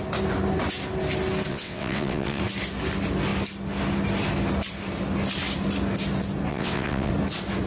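Sand being scooped and scraped by hand, with irregular scrapes and knocks, over a steady low machine hum that stops near the end.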